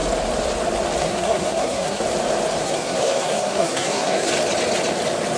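Gas wok burner running steadily under a wok of chicken and vegetables that sizzles as it is stirred with a metal ladle.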